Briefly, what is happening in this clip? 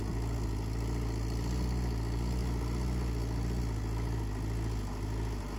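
Diesel engine of a hydraulic excavator stuck in mud, running loudly under load, with its speed sagging and picking up again as the machine works to drag itself free.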